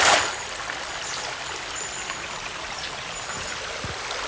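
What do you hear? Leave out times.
Waterfall cascades spilling over rock into pools.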